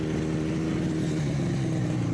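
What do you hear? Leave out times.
Buran snowmobile's two-stroke engine running under way.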